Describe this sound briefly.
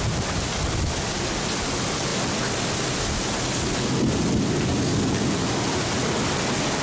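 Heavy rain pouring down in a strong windstorm, a steady loud downpour with gusting wind rumbling on the microphone.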